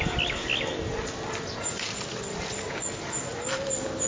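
Small birds chirping: a few quick chirps near the start, then a rapid series of about ten high, short notes, roughly four a second, in the second half. A single sharp click sounds about two seconds in.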